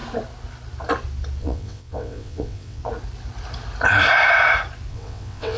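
Small clicks and knocks of glasses handled on a table, then a loud raspy exhale about three and a half seconds in as a man takes a shot of vodka.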